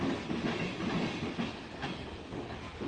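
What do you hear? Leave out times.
Loaded coal cars of a slow CSX coal train rolling past close by, steel wheels clacking and clattering over the rails.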